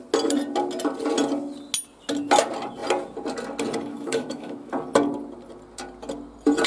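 Socket ratchet wrench clicking on a rusted blade nut while a pipe wrench holds the flat steel blade. Metal knocks against the rusty steel housing ring after each hit.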